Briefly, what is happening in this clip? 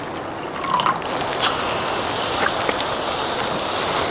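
Steady patter and dripping of falling wet precipitation on a surface, with scattered sharper single drops.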